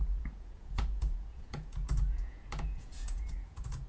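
Typing on a computer keyboard: irregular keystrokes, a few clicks at a time, as a line of code is entered.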